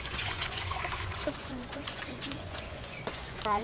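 Thick orange syrup poured from a metal pot into a steel bowl, a faint pouring trickle. A single sharp click comes near the end.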